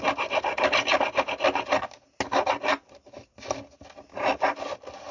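Hand file being pushed back and forth over the edge of a silverware piece held in a miter vise, in quick runs of scraping strokes with short pauses about two seconds in and near the end. The edge is being filed flat and flush with the vise face, with a high spot in the middle still to come down, so that the solder seam will close without gaps.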